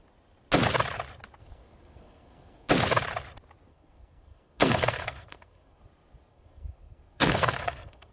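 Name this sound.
rifle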